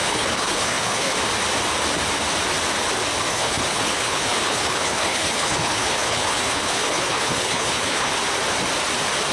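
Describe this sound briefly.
Steady rushing of water churned past the hull of a moving lake cruise boat, loud and unbroken, with a faint low hum underneath.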